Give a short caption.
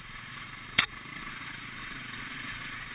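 Off-road dirt bike engine running along a muddy trail, the revs rising and falling with the throttle, with several sharp knocks over the ride.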